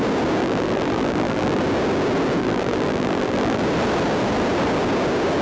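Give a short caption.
Helicopter in flight heard from on board: steady, loud engine and rotor noise with no let-up, filling the camcorder's sound track.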